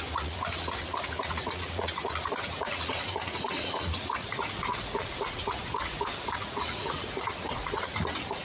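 Fox lapping and chewing raw egg from a bowl: a quick, even run of small wet clicks, about four a second.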